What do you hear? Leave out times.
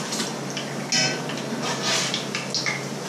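A knife and a slotted spoon clinking and scraping against a frying pan and a metal steamer basket as fritters are turned and lifted out, over a steady sizzle of frying oil. Scattered sharp clinks.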